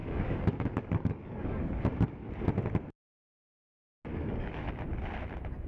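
Aerial fireworks shells bursting, a rapid string of sharp bangs and crackles. About three seconds in the sound cuts out completely for about a second, then returns as a steady background noise with no more bangs.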